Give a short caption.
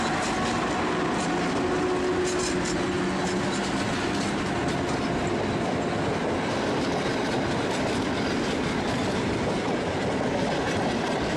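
EP07 electric locomotive and its TLK passenger coaches rolling past while pulling out of the station: a steady rumble of wheels with clickety-clack over the rail joints.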